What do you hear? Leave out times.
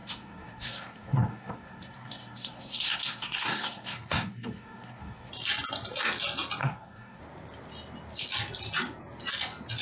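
Hockey card packs being opened and cards handled: irregular crinkling and rustling of foil pack wrappers and cards being shuffled.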